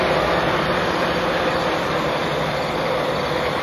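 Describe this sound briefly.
Steady background rumble and hiss.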